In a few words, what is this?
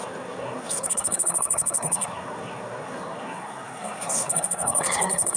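chipmunk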